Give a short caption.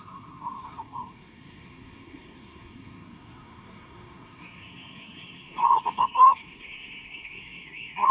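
Zebra dove (perkutut) cooing.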